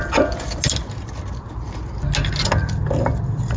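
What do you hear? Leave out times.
New brake pad being pushed and wiggled into a truck's front caliper bracket, its metal backing plate and clips clinking and clacking: a run of sharp clicks with short metallic ringing.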